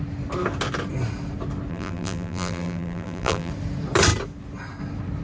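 Dash trim bezel being pried off by hand: a few faint clicks, a sharp click about three and a half seconds in, then a loud snap a little after four seconds as the bezel comes free of its clips.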